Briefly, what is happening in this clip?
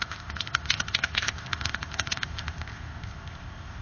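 Rust-Oleum spray paint can being shaken.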